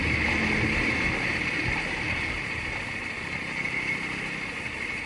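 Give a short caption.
Steady road and wind noise of a ride along a street.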